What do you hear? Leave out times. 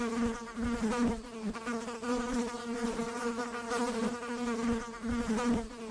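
A fly's wings buzzing.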